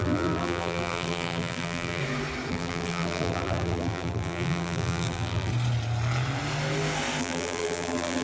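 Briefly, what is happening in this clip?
Monster truck's supercharged V8 engine revving hard, its pitch climbing and dropping again and again over a steady loud rumble.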